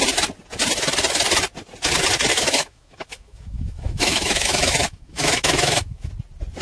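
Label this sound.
masonry cutting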